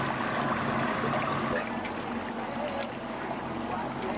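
A boat's motor running steadily, a low even hum, with water rushing and splashing along the hull.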